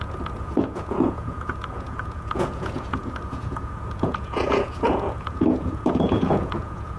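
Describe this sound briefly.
A small ceramic dish knocking and clattering on a vinyl floor as a Maltese puppy paws at it and bites its rim: irregular knocks and scrapes, a few much louder than the rest. A faint steady high whine runs underneath.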